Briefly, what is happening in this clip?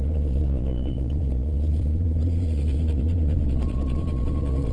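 Jeep Wrangler engine running steadily at low revs, crawling over a rocky dirt trail.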